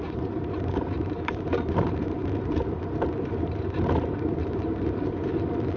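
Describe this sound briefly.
Bicycle riding on a paved trail, heard from the handlebars: steady tyre rolling and wind noise, with scattered clicks and knocks from bumps in the path.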